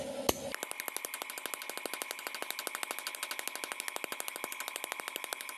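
A small motor-driven machine running with a rapid, even ticking, about ten ticks a second, over a steady whine. It starts about a second in, just after two sharp clicks.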